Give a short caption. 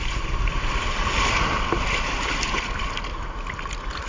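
Small surf waves washing over shallow sand.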